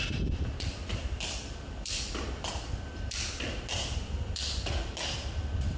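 Sharp slaps and taps in an irregular rhythm, a few every second, from a wushu routine on a tiled floor: the palm slapping the foot on straight kicks and shoes striking and scuffing the tiles, over a low steady rumble.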